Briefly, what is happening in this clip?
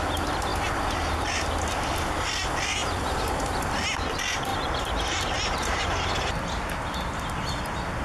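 Wild parrots squawking in the trees: repeated short, harsh calls.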